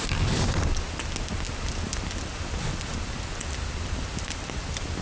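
Campfire crackling: scattered sharp pops over a low, steady background rumble, with a brief soft rustle near the start.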